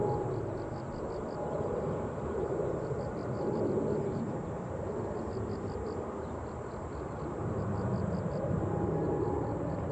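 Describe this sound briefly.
Boeing 777-300 airliner climbing away after takeoff.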